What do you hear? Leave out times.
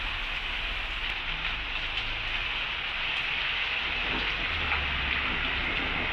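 Heavy rain falling steadily.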